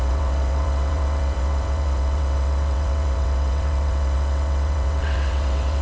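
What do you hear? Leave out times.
Steady electrical mains hum, a low buzz with a ladder of overtones, holding level throughout.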